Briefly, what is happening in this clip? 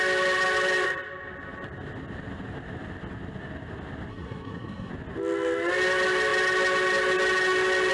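Steam locomotive's multi-toned whistle blowing a long-long-short-long signal, the pattern sounded for a grade crossing, over the steady rumble of the moving train.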